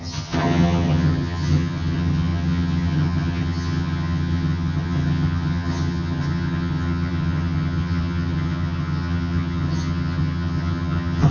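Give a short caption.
Knocks and clicks of clothes and a Samsung washing machine's detergent drawer being handled while it is loaded.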